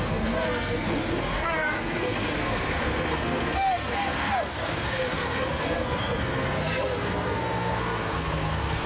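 Car and truck engines running in slow-moving traffic, a steady low rumble, with people talking and calling out over it.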